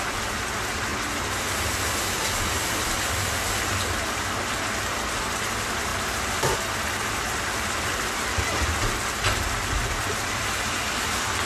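Salmon steaks sizzling in their fish-sauce marinade in a nonstick frying pan, turned down to lower heat so the sauce simmers into the fish: a steady hiss with a few sharp pops.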